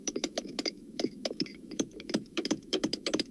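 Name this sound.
hammer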